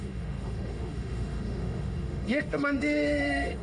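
Low, steady rumble of a road vehicle going by outdoors, heard under a pause in a man's speech. He resumes about two and a half seconds in, drawing out one long vowel.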